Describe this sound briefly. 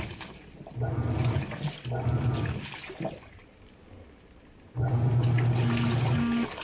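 Panasonic 16 kg top-load washing machine agitating a load of jeans in soapy water at a low water level.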